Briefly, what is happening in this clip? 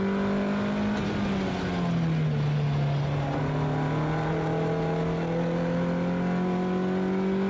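Lotus Elise S2's four-cylinder engine heard from inside the cockpit at racing speed.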